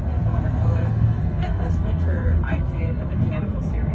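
A woman talking over a steady low rumble in the background.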